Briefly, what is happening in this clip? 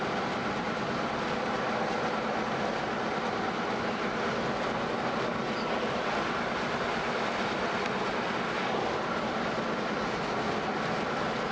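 Steady driving noise of a moving car: tyre and road rumble with a low engine drone, unchanging throughout.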